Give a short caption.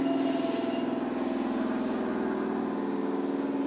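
Keihan 2600 series electric train car running, heard from inside the car.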